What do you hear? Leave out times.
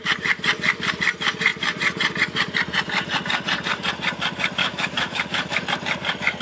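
Small single-cylinder petrol engine driving a flywheel chaff cutter (toka) that is chopping green fodder, running with a steady rapid beat.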